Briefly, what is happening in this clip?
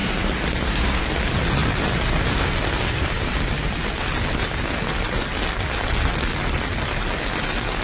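Steady rain falling and pattering on pavement, an even hiss with no let-up.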